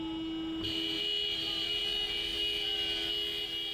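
Several vehicle horns held down together in a long, steady, overlapping blare, growing louder about a second in.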